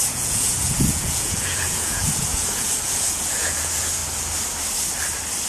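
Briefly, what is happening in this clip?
Rustling and rubbing of an inflatable dinosaur costume's fabric as the wearer walks, over a steady hiss, with a few dull thumps.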